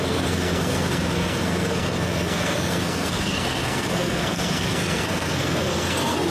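Steady low hum of indoor hall noise during a badminton doubles rally. Near the end comes one loud, sharp hit of a racket on the shuttlecock, a smash.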